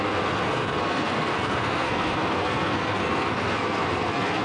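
Steady loud rush of kitchen fan noise, an even sound with no rhythm, pitch or change in level.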